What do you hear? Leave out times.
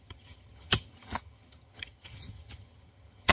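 A long-handled digging bar jabbed again and again into hard, stony soil to dig a post hole.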